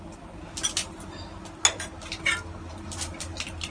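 Scattered light clinks and taps of kitchen utensils, about half a dozen, over a faint steady hum.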